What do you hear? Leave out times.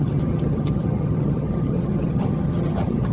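Steady low mechanical hum with a few faint clicks and taps scattered through it, from beef being laid onto sandwich buns.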